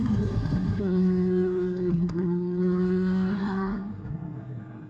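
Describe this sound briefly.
Rally car passing at speed with the engine held high at full throttle.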